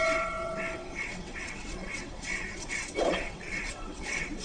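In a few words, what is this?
metal utensils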